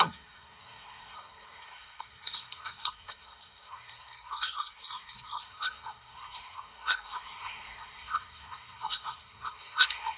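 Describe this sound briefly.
Birds calling.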